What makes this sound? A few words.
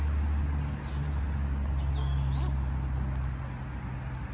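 engine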